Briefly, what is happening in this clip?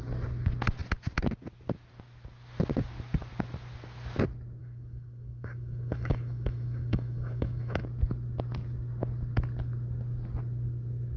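Scattered taps and clicks of handling on a phone's touchscreen and body, picked up by the phone's own microphone.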